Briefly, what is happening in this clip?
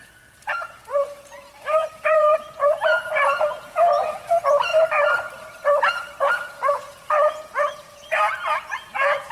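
A pack of beagle hounds in full cry, running a rabbit's scent line.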